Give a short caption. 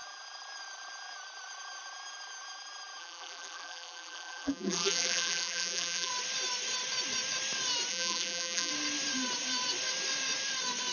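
Angle grinder fitted with a sanding disc, running and sanding the edge of a wooden slab with a steady motor whine over a gritty hiss.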